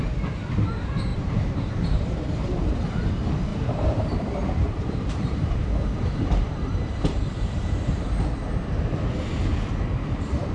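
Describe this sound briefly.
ICF passenger coaches of an Indian Railways express train running on the line: a steady low rumble with irregular clicks and clatter from the wheels on the track.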